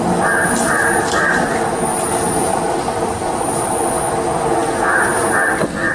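Birds and insects: a bird gives short harsh calls in two runs of three or four notes, about half a second apart, over a high insect buzz that pulses on and off about every second and a half.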